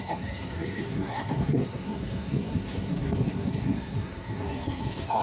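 Indistinct voices of people talking, coming and going over a steady outdoor noise hiss; no words can be made out.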